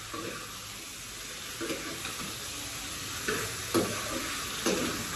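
Food sizzling in a frying pan with a steady hiss, while a cooking utensil scrapes and knocks against the pan about six times.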